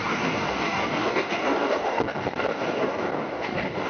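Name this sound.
train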